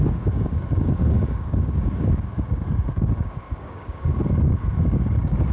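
Wind rushing and buffeting over the microphone of a moving motorcycle, with the bike's running engine mixed in underneath. The rush eases briefly a little before three and a half seconds in, then returns.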